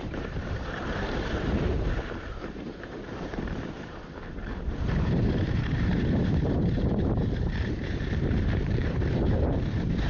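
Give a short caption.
Wind buffeting the microphone of a moving skier, over the hiss and scrape of skis sliding on packed snow; the rumble swells and eases several times.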